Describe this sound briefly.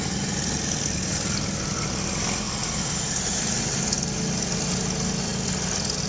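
Steady engine and road noise at highway speed, heard from inside a car driving among a large pack of cruiser motorcycles.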